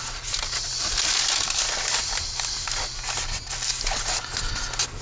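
Paper and cardstock pages of a handmade journal rustling and crackling as hands slide over them and turn a page, with many small ticks and scrapes.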